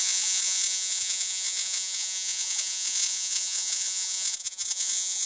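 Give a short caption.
Rattlesnake rattling, a steady high-pitched buzz.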